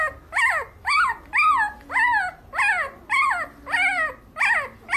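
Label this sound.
puppy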